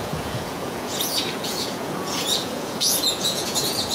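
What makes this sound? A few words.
bird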